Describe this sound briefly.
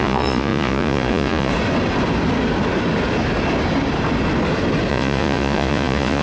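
Freight cars rolling past close by: a steady rumble of steel wheels on the rails.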